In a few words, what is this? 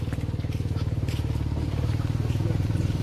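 motorcycle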